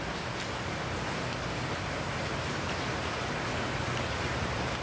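Steady rushing background noise with a faint low hum underneath, even throughout.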